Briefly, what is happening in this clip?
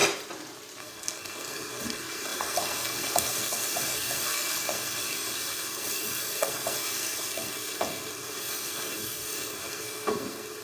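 Vegetables sizzling as they fry in a pot, stirred with a wooden spoon that knocks and scrapes against the pot.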